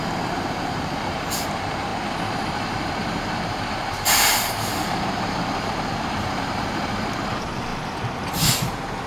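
Fire engine's diesel running as the truck pulls up and stops, with a loud burst of air-brake hiss about four seconds in as the brakes are set. A shorter hiss with a thump comes near the end.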